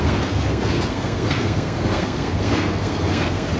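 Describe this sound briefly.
Freight wagons loaded with steel coils rolling past, a steady rumble with the clickety-clack of their wheels over the rail joints.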